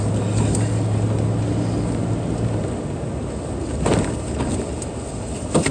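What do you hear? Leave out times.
Car driving along a paved road: steady engine and road rumble.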